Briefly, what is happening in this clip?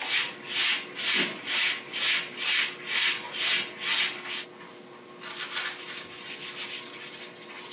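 Gloved hands rubbing over a PETG drypoint plate, working ink across it and wiping it down with newsprint.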